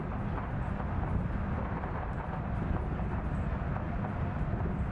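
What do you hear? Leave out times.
Kitakyushu Monorail car running along its straddle-beam guideway, heard from inside the car: a steady low running noise from the rubber tyres and drive.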